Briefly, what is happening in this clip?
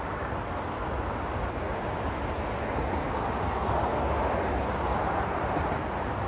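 Road traffic on a wide multi-lane city avenue.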